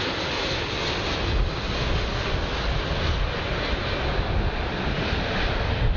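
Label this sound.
turboprop aircraft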